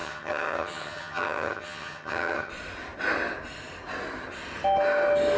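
A woman breathing heavily in loud, rhythmic breaths, about one a second. About five seconds in, a steady tone comes in: a short higher note, then a lower one held.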